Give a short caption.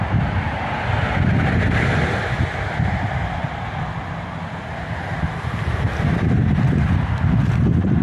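Wind buffeting the microphone in gusts.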